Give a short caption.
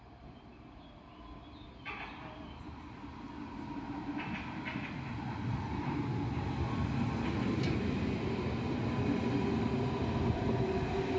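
Berlin S-Bahn Class 481 electric multiple unit arriving and braking to a stop. It grows from faint to loud as it comes in and passes. Its traction motors whine in steady tones that slowly fall in pitch as it slows.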